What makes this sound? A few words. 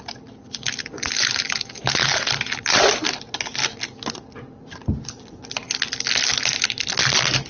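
card pack wrapper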